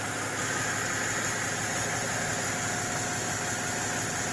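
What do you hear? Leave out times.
A 2011 Cummins ISX12 inline-six diesel engine running steadily on a test run.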